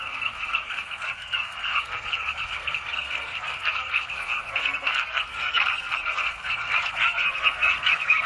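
Dense chorus of a carmine bee-eater colony: hundreds of birds giving short throaty calls that overlap into a steady din, growing somewhat louder in the second half.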